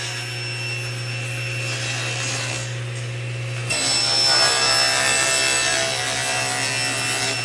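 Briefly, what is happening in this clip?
Table saw running, its blade cutting through the wooden base and fence of a crosscut sled as the sled is pushed forward, the first cut through the sled's fence.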